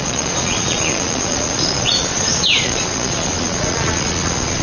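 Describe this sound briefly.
Tropical forest ambience: a steady, high-pitched insect trill runs throughout.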